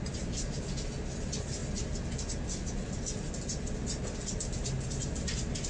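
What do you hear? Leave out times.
Small scissors snipping as they trim the edges of a sewn cloth face mask.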